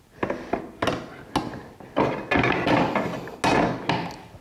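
A cordless circular saw being handled on a cross-cut station, not running: a string of sharp knocks and clacks as its base plate is set down and slid along the station's metal guide bars. The knocks grow louder in the second half.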